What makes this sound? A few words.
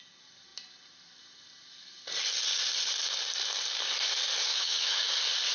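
knife chopping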